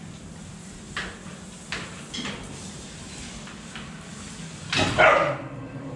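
Phu Quoc ridgeback dog giving one short, loud bark about four and a half seconds in, after a few faint clicks.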